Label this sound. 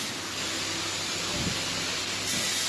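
TIG welder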